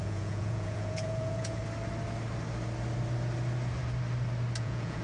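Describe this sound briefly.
Mitsubishi Lancer Evolution X's turbocharged four-cylinder pulling steadily at about 3,000 rpm, heard from inside the cabin.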